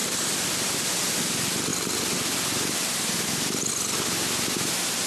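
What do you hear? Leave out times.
Domestic cat purring softly.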